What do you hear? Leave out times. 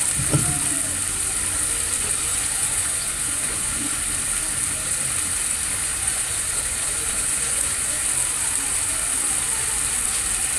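Beef cubes sizzling in a frying pan, a steady high hiss.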